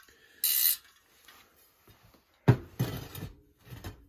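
Bicycle wheels being handled and moved: a brief hiss under a second in, then a sharp knock and clatter a little over halfway through, the loudest sound, trailing off into lighter knocks.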